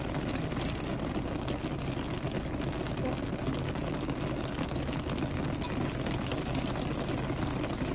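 Heavy rain falling on a car roof, heard from inside the cabin: a steady, dense patter of drops over a low hum.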